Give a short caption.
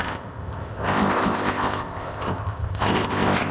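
Ice cubes crunching and clattering in a plastic cooler as a large fish is pushed down into them, in two spells of rattling.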